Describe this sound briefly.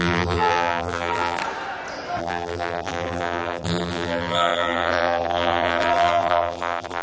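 Live basketball game sound in a gymnasium: a ball dribbling, players' and spectators' voices echoing in the hall.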